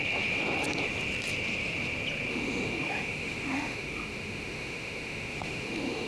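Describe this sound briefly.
A steady, high-pitched drone of insects.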